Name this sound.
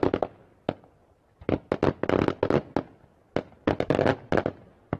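fireworks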